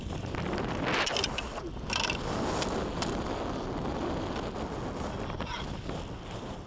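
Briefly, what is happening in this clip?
A car driving on a snowy road, heard through a camera mounted outside the car: a loud, steady rush of wind and road noise.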